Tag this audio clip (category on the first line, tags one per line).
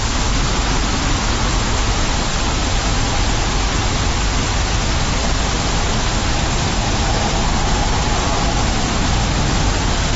Soundscapes > Nature
field-recording
meadow
soundscape
nature
raspberry-pi
alice-holt-forest
natural-soundscape
phenological-recording